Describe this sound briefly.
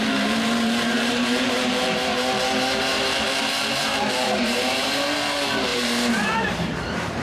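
Drag-racing cars doing a burnout: engines held at high revs over the hiss and squeal of spinning rear tyres.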